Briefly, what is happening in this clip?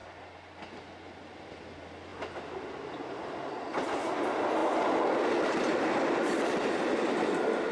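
KiHa 40 diesel railcar running along single track.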